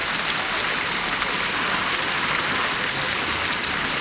Fontaine square Louis XIII Paris
Place des Vosges - Paris
Square Louis XIII
6 April 2011, 13:55